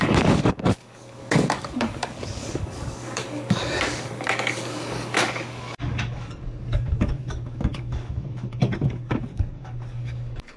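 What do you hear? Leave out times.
Clicks and knocks of handling over a low hum.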